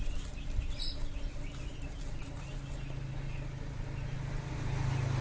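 Plastic parcel wrapping and packing tape being torn open by hand, rustling and crackling, over the low hum of a motor vehicle engine that grows louder about four and a half seconds in.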